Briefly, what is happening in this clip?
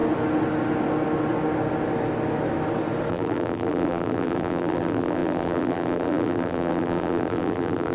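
Spray booth exhaust fan running together with an Apollo Precision-5 Pro HVLP turbine: a steady rush of air over an even hum.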